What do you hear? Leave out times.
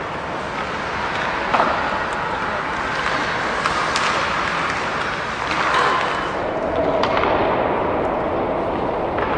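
Ice hockey practice on an indoor rink: skate blades scraping the ice under a steady wash of noise, with sharp cracks of pucks struck by sticks and hitting pads or boards several times.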